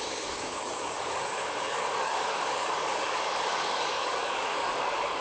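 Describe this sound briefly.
Passenger train hauled by an electric locomotive passing close by.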